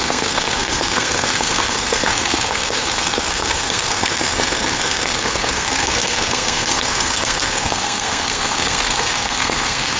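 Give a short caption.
Asparagus pieces sizzling in a stainless steel pan with a little water: a steady hiss with scattered small crackles and pops.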